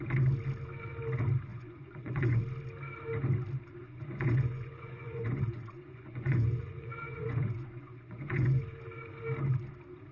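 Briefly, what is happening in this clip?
Quad sculling shell being rowed at a steady rate of about 30 strokes a minute.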